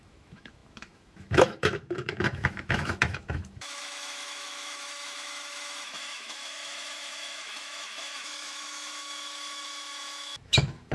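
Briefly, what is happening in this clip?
Personal cup blender chopping apple chunks and kale in water, in loud rattling pulses that stop and start.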